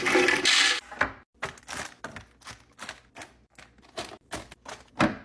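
Small crackers poured from a glass bowl into a glass jar: a dense rattling pour lasting about two seconds. It is followed by a run of separate light clicks and crinkles as packaged snacks are set into a clear plastic bin.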